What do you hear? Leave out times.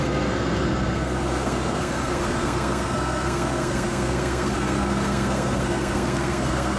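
Bridgeport Interact 1 CNC milling machine powered up, giving a steady mechanical hum with several held tones.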